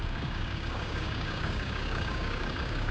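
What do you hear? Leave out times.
Wind buffeting the microphone, an uneven low rumble over a steady rushing hiss.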